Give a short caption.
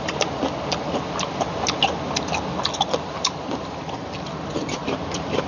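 Five-layer pork belly sizzling on a griddle over a portable gas stove.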